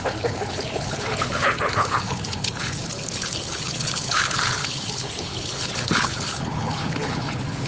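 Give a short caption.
Tap water running and splashing onto freshly dug arrowroot as the roots are rinsed and scraped with a knife, with a few sharp knocks and scrapes. Ducks quack now and then in the background.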